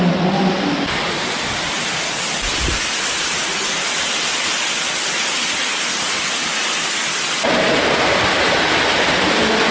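Steady rush of water in a cave, an even hiss without rhythm, growing louder about seven and a half seconds in, with a single dull thump about two and a half seconds in.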